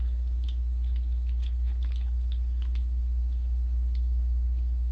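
Scattered light clicks and small mouth sounds of someone eating, a few a second, over a steady low electrical hum.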